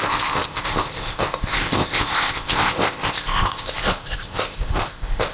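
Shaved ice being bitten and chewed close to the microphone: a quick, irregular run of crisp crunches, several a second.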